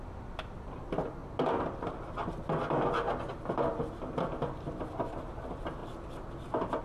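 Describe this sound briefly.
Irregular knocks and clatter of a metal shifter bracket being handled and scrubbed with a brush in a solvent parts-washer sink, over a steady low hum.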